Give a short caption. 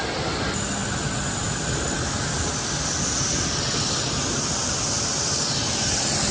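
Steady rumble and whine of jet turbines on an airport apron.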